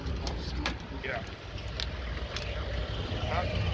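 Phone handling noise: a steady low rumble on the microphone with scattered sharp clicks and knocks as the phone is lowered and brought against clothing.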